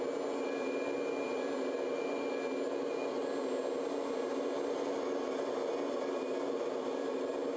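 Sound module of a hydraulic RC model Liebherr 970 SME excavator playing a steady, loud diesel engine run while the machine turns and closes its sorting grapple.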